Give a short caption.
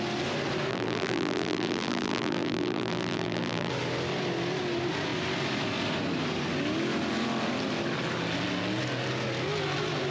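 Several open-wheel dirt modified race cars' engines running laps around a dirt oval, engine pitch rising and falling continuously as the cars go down the straights and back off into the turns.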